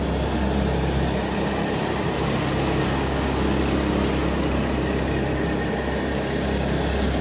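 Small lawn-tractor-type gasoline engine running steadily as a home-built go-kart drives along at low speed.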